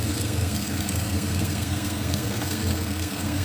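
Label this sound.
frying oil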